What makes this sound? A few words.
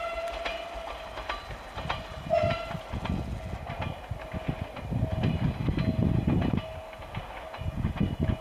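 train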